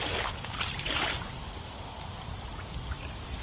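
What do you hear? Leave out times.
River water splashing and sloshing as an object is plunged and swished in it by hand.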